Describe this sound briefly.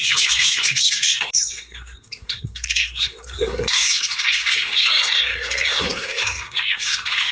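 Budgerigars chattering and squawking: a dense run of rapid, harsh warbling calls.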